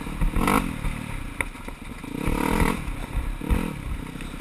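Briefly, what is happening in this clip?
A four-stroke single-cylinder dirt bike engine, heard close up while riding, revving up and dropping back again and again over a rough trail. Scattered clatters and knocks come through as the bike goes over the bumps.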